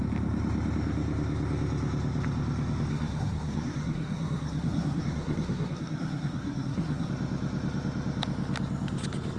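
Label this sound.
car engine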